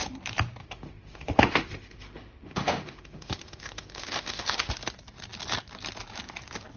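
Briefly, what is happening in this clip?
A Panini Absolute Football blaster box being torn open and its foil-wrapped card packs handled and ripped open.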